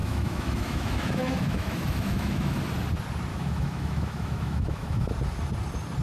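Pickup truck engine running at low revs, a steady low rumble, with a few short knocks about five seconds in.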